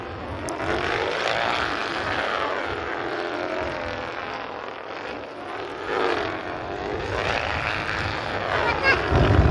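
A train of stacked stunt kites buzzing as the fabric at their trailing edges flutters in the wind, a sound like a sport-bike exhaust that rises and falls in pitch as the kites sweep across the sky. A low rumble comes in near the end.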